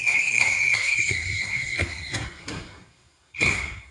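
Running footsteps thudding on a stage floor, about three a second, under a loud, steady, high-pitched tone that lasts about two seconds and returns briefly near the end.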